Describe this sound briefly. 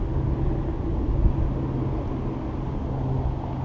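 Steady hum of road traffic with an engine's low drone.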